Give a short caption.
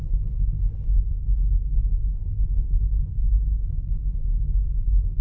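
Car tyres rolling over a brick-paved street, making a steady low rumble.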